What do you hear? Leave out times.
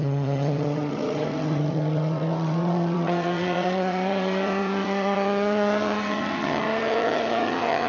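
Nissan SR20VE 2.0-litre four-cylinder engine making a wide-open-throttle pull on a chassis dynamometer.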